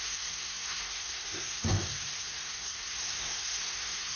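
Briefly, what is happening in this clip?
Ground spice paste (shallots, garlic, red chillies, turmeric) hits hot oil in a wok and sizzles loudly as it is stir-fried with a spatula.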